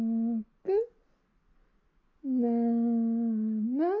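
A person humming long, steady low notes, each about a second and a half, with a short rising hum between them; the second note ends in a quick upward slide.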